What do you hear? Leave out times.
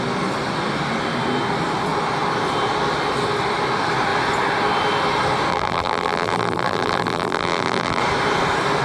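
Boeing 777-300ER's GE90 engines at takeoff thrust, the jet noise fading as the airliner rolls away down the runway.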